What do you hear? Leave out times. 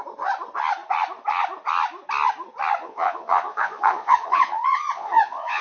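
Squirrel monkeys calling: a few soft calls.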